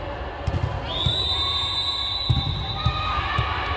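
A referee's whistle sounds one long steady blast starting about a second in and lasting about two seconds, the signal that authorises the serve. A volleyball bounces on the hard court floor with dull thuds before and during it, over players' voices.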